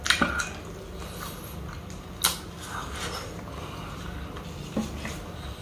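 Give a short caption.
A metal spoon scraping and clinking against a black sizzling plate as food is scooped up, in short clatters at irregular intervals.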